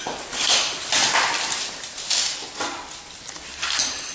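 A metal spoon clinking and scraping against a plate while pasta is served out: half a dozen sharp, separate clicks spread over a few seconds.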